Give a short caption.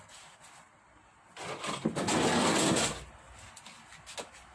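Handling sounds from the plastic back cover of a flat-screen TV being taken off.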